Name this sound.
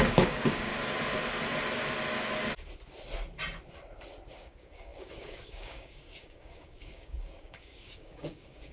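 tile saw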